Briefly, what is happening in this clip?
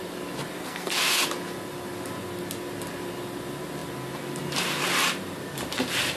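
A few short rustles of a plastic piping bag being handled and squeezed while piping small dots of black buttercream.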